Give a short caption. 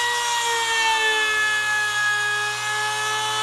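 Electric trim router running at full speed while its bit cuts a decorative pattern into a softwood board. Its high whine sags in pitch and recovers several times as the bit is pushed into the wood.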